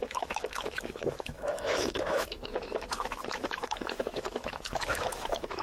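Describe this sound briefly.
Close-miked wet chewing and slurping of enoki mushrooms in a spicy broth: a dense run of small wet mouth clicks and smacks.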